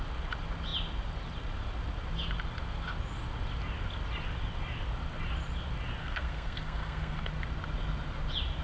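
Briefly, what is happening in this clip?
Distant jet airliner flying overhead.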